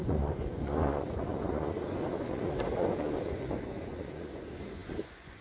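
Wind buffeting the microphone: a gusty, rumbling rush that eases off near the end.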